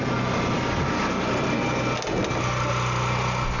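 An engine running steadily at idle, with a short click about two seconds in.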